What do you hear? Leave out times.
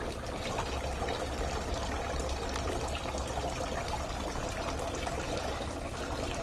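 Tiered garden fountain with water splashing and trickling steadily.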